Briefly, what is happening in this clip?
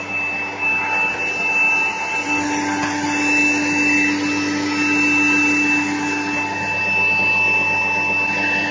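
Vacuum cleaner running steadily, drawing air through a homemade cyclone separator, a steady high whine over the rush of air.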